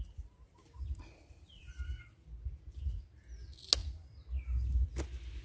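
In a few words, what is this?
wind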